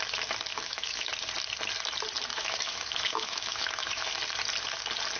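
Battered shrimp frying in shallow olive oil in a nonstick pan, a steady crackling sizzle full of small pops of spitting oil, as the shrimp are turned over with tongs.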